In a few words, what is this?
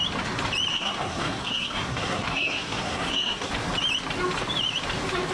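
freight train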